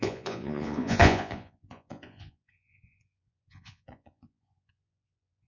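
Kitchen utensils and cookware clattering: a slotted spoon knocking against the grill's cooking pot and being set down, with two sharp knocks in the first second and a half, then a few light clicks.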